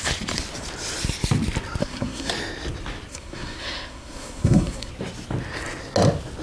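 Plastic kayak hatch parts being handled and fitted against the hull: scattered light clicks and taps, a dull thump about four and a half seconds in, and a few sharper knocks near the end.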